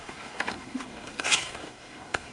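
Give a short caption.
Steel bricklaying trowel working mortar on hollow concrete blocks: irregular scrapes and sharp taps and clicks as mortar is spread and the blocks are knocked into place.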